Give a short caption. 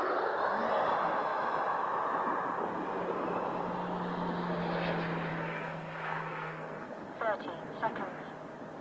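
Distant 80 mm electric ducted-fan RC jet (Xfly T-7A) flying past.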